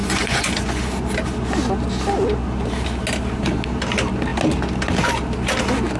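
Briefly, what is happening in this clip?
Vintage Singer slant-shank sewing machine worked slowly by hand at the handwheel on a zigzag stitch, its needle and mechanism giving irregular clicks and knocks as it sews a button on through a button foot, over a steady low hum.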